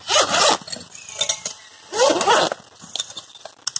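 Zip on a fishing tackle bag being pulled, two quick runs about two seconds apart, followed by light clicks and rustling of gear inside the bag.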